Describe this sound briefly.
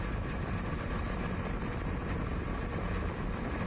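Petrol engine idling steadily, its speed wavering slightly.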